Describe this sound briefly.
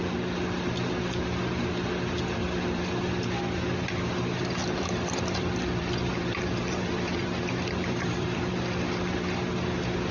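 A steady low hum, with light clicks of a metal spoon tapping and scraping a balut's eggshell in a ceramic egg cup.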